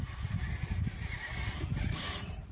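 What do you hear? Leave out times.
RC crawler truck's electric motor and drivetrain whining as it drives, the pitch wavering with the throttle, over an uneven low rumble.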